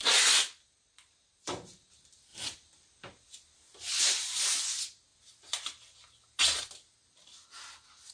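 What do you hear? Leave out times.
Hands moving and handling painting supplies: intermittent short rustles, scrapes and knocks.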